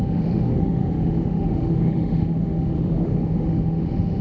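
Steady jet engine and cabin noise heard inside an Airbus A319 on the ground: an even, unbroken rumble with a constant low hum and a thin steady whine.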